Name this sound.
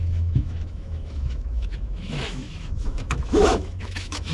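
tie-down strap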